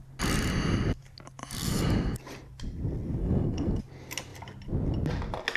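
Socket ratchet clicking as 10 mm handlebar clamp bolts are backed out, in several short bursts with pauses between them.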